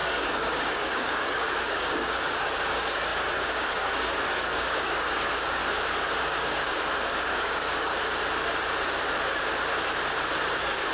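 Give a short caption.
Water rushing steadily into a canal lock through the open paddles as the lock fills.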